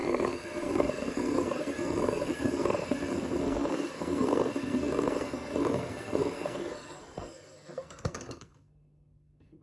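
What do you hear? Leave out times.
Kenwood Chefette electric hand mixer beating batter in a stainless steel bowl, run in two bursts. Each starts with a rising whine and winds down as it stops.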